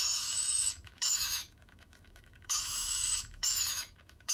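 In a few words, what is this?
lorikeet chick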